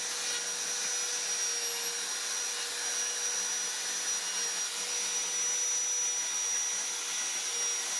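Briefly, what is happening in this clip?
Handheld electric rotary grinder running without a break as its burr bit carves a wooden figure. It makes a high, even whine over a hiss.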